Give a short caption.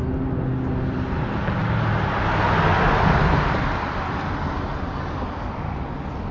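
A 1940 Ford Coupe restomod with a Chevy LS2 6.0-litre V8 driving past.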